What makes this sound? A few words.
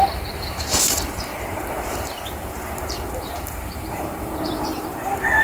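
ambience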